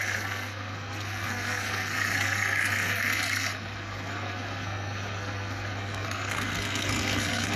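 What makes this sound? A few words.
wood lathe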